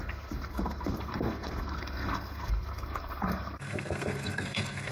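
Wooden spatula stirring a thick, simmering tomato and onion mixture in a non-stick pot: irregular soft scrapes and wet plops of the bubbling sauce.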